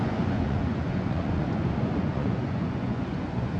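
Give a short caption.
Sea surf washing and breaking against a rocky shoreline, a steady rushing of water, with wind over the microphone.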